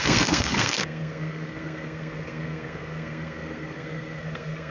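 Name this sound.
hum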